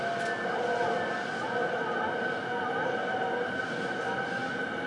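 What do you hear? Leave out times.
JR East E233-series electric train running, heard from inside a car. Steady running noise comes with the traction motors' whine, which rises slowly in pitch as the train picks up speed.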